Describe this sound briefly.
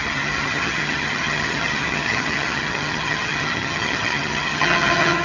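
Coal train hopper wagons rolling past on jointed track with a steady clatter.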